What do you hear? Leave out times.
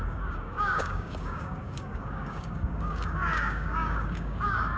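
Malayan tapir calling: a long run of short, high squeaky cries, each falling in pitch.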